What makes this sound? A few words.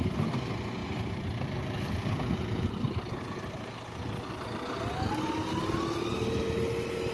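tractor engine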